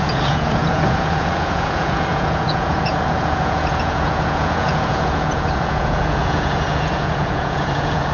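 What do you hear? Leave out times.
Heavy diesel engines of earthmoving machinery running steadily.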